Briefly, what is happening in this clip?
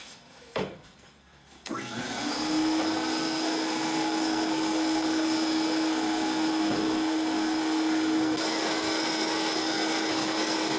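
A sharp click.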